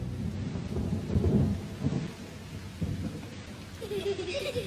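Steady rain with low rumbles of thunder, the loudest about one and a half seconds in; a wavering pitched tone comes in near the end.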